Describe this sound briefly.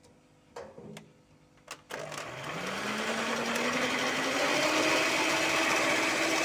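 A few light clicks.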